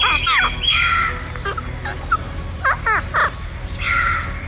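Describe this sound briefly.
Rose-ringed parakeets calling.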